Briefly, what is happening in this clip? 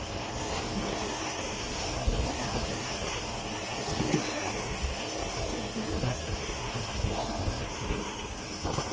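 Small waves washing onto a sandy shore: a steady rushing noise with scattered faint low knocks.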